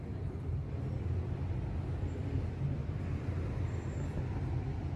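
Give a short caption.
Steady low rumble of street traffic noise along a city road.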